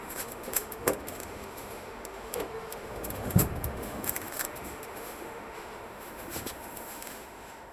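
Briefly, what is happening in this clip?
Car keys and fob jangling in the hand.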